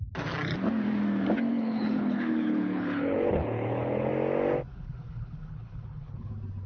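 Bugatti Bolide's quad-turbo W16 engine accelerating hard, its note climbing in pitch in steps as it shifts up. About four and a half seconds in it cuts abruptly to a lower, steadier engine note.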